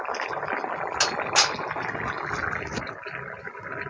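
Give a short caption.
Vegetable curry boiling in a metal kadai over a clay stove, a steady bubbling, with a few sharp clinks of a spatula against the pan and steel bowl.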